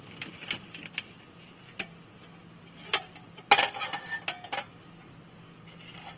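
Metal cookware handled on a cassette gas stove: a few light clicks, then a dense clatter of metal knocks with a brief ring about three and a half seconds in as a pan is set on the stove's trivet. A faint low hum runs underneath.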